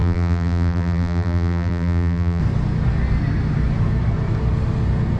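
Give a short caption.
A small engine running steadily at one constant speed, with no revving, over a murmur of voices.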